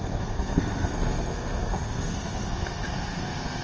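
Tandem-rotor helicopter of the Chinook type running on the ground, rotors turning: a steady low rotor chop and engine rumble with a thin turbine whine. The whine drifts slightly lower in pitch after about two seconds.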